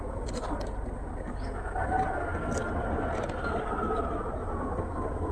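Steady low rumble of background noise with a few faint clicks, and a faint drawn-out tone over it in the middle.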